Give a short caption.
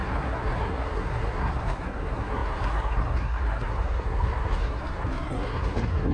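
Wind buffeting the microphone of a bicycle-mounted GoPro while riding in street traffic, a steady low rumble with a wide rushing noise over it. There are occasional short clicks and knocks.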